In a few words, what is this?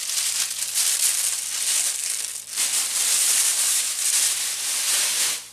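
plastic wrapper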